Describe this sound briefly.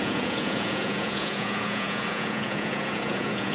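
Metal-spinning lathe running with a steady hum while a hand-levered spinning tool scrapes and rubs against the rotating sheet-metal dome.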